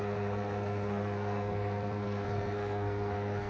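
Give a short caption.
Ultralight trike's engine and pusher propeller running steadily at climb power just after takeoff.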